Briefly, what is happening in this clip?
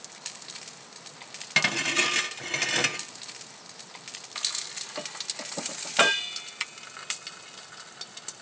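Sausages and an egg sizzling in a small steel frying pan.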